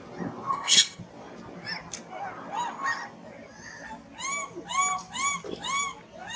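Baby monkey crying: a short high shriek about half a second in, then, in the second half, a quick run of short whimpering calls that rise and fall in pitch, about two or three a second.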